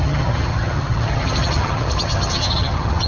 Foley, Village, Roomtone, Russia
Empty, Quiet, Room, Roomtone, Russia, Tone, Village